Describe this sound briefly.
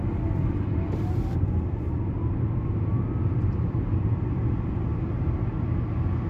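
Car running steadily in third gear, heard from inside the cabin: an even low rumble of engine and tyre noise, with a faint tone slowly sliding up and down behind it.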